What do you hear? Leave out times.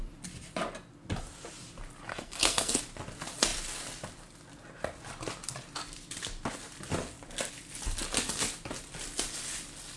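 Plastic wrapping on trading card boxes being torn and crinkled by hand. It comes in short separate rustles for most of the stretch.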